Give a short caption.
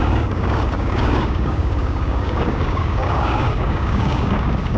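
Honda Transalp XL650V's V-twin engine running as the motorcycle is ridden off-road, with wind buffeting the microphone.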